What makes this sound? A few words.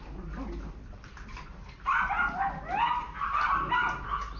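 dog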